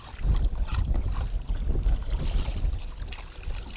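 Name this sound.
wind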